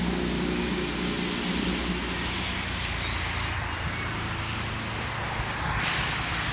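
Regional multiple-unit train rumbling and humming as it rolls slowly toward the platform, with a brief high squeak about six seconds in.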